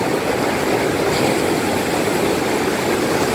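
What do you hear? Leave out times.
Ocean surf breaking on a sandy beach.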